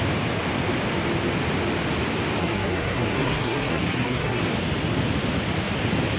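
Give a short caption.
Steady rush of a river in spate pouring over rocks and a weir: an even, unbroken roar of water.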